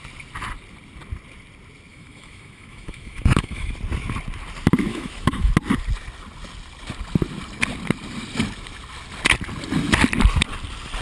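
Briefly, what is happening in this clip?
Water sloshing and splashing against the hulls of a small sailing catamaran under way, with irregular sharp slaps of waves and spray hitting the hull and the camera.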